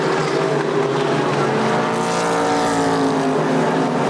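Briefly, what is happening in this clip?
Late-model stock cars racing, a pack of V8 engines running hard. The engine note rises and falls, swelling and fading again and again as the cars come past.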